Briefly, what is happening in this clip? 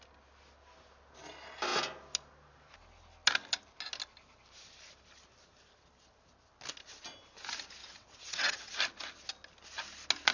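Scattered metal clinks and scrapes of skewers being handled as chunks of grilled lamb are slid off them onto a plate, with the rustle of lavash flatbread being folded over.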